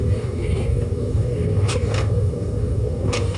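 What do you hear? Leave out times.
Sony aibo ERS-1000 robot dog's joint motors whirring in short spells, with light clicks and scrapes as it moves its head and legs, over a steady low hum.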